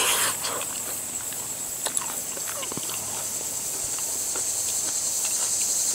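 Steady high-pitched drone of summer insects, growing louder toward the end. A brief rustling noise about a second long near the start, and a few faint clicks.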